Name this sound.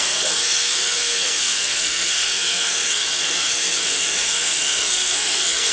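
RC helicopter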